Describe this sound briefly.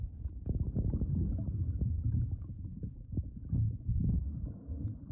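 Muffled underwater noise picked up by a submerged camera: a low, dull rush of moving water with irregular thumps and knocks against the housing.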